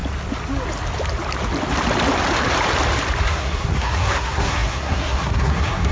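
Wind buffeting the microphone over small waves washing against a rock breakwater, the wash swelling about one and a half seconds in, with a few faint clicks.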